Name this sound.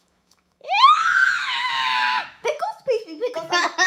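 laughter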